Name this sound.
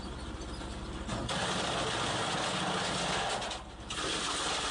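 wood chopper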